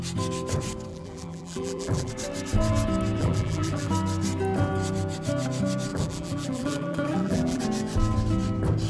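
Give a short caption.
Sandpaper rubbed by hand in quick back-and-forth strokes over an old wooden moulding.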